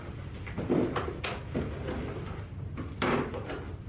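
Cardboard shipping box being handled and pulled open: a series of scraping, crinkling cardboard noises and knocks, the loudest about three seconds in.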